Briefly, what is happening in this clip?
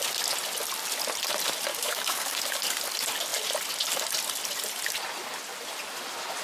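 Rainwater pouring from a black drainpipe and splashing onto grass, a dense crackling splash.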